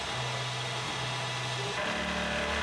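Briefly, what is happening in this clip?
Desktop 3D printer printing a part: its stepper motors whir in steady tones that jump in pitch as the print head changes moves, with a few quick rising and falling sweeps, over the hum of the cooling fan.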